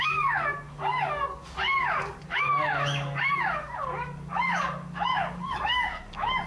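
Newborn puppies whining: thin cries that rise and fall in pitch, about one and a half a second, some overlapping.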